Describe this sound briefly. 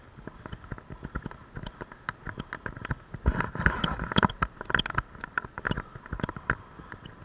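Dense, irregular clicking and knocking, like a camera and its mount rattling with the jolts of moving along a rough road.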